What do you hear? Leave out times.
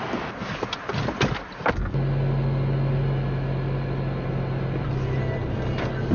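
Footsteps and small handling clicks on concrete.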